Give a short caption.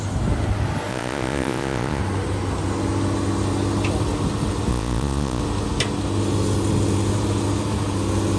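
An engine running steadily, a low hum, with a few sharp clicks or knocks over it.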